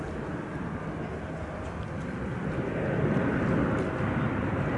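Jet engine noise from an Airbus A350-900's Rolls-Royce Trent XWB engines as the airliner touches down and rolls out, a steady rush that grows louder about three seconds in.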